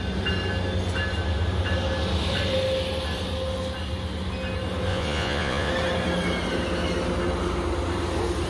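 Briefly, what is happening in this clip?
Siemens Charger diesel-electric locomotive arriving at a station: a loud, steady engine rumble.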